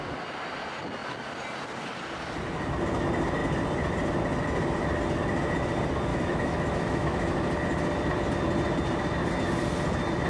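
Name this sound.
diesel locomotive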